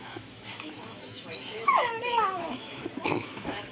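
A puppy whimpering: a thin high whine about a second in, then a whine that slides down in pitch at about two seconds.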